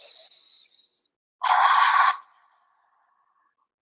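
A woman breathing deliberately: a hissing inhale through the nose for about a second, then a short, louder, forceful exhale through the mouth that trails off.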